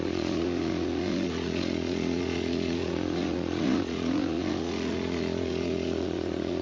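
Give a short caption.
Sport ATV engine running under load while riding, holding a steady note for the first part.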